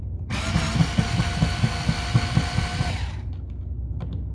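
Black+Decker LightDriver 4V cordless screwdriver running for about three seconds as it drives a screw through a metal blind bracket: a steady motor whine over a fast knocking, about five beats a second. It stops sharply, and a couple of light clicks follow.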